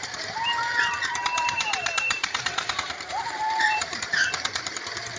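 Fairground ride machinery running with a fast, steady clatter and a low hum, while riders let out two long, high screams that rise and then fall away.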